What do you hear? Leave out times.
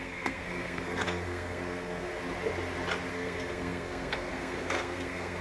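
A metal spatula stirring chicken curry in an aluminium pot, knocking and scraping against the pot in irregular clinks over a steady low hum.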